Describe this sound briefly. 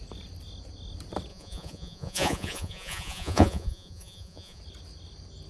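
Insects chirring steadily in a fast even pulse, over a low wind rumble on the microphone. Several sudden loud splashes or knocks break in.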